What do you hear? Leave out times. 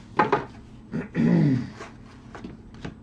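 A small cardboard trading-card box being opened and handled on a table: rustling, the lid pulled off, and a run of light taps and clicks.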